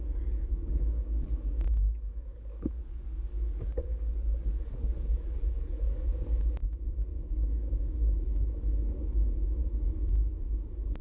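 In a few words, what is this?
wind noise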